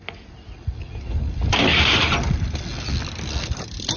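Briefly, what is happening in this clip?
BMX bike riding on skatepark ramps.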